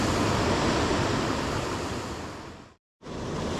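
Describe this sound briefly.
Steady rush of water from a clear mountain trout stream and its small waterfall.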